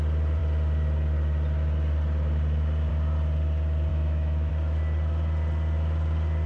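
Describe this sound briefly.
Kioti DK40se compact tractor's diesel engine running at a steady speed while the tractor works a field with its loader-mounted root rake.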